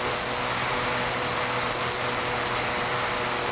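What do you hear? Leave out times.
A small aircraft engine running steadily in flight, with wind rushing over the microphone.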